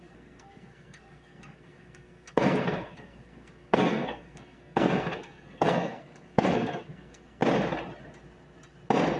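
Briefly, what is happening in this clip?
Fireworks: a few faint distant pops and cracks.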